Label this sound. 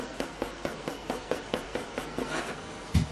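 pencil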